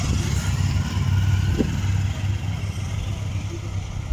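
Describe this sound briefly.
Motorcycle engines running and revving as two bikes pull away and ride off.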